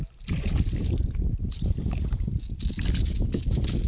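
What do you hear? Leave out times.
A hooked walleye thrashing and splashing at the water's surface beside a plastic kayak as it is landed. The splashing comes in bursts.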